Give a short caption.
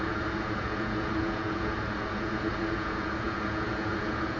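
Hot air rework station blowing steadily, heating a small component so it can be desoldered from a logic board.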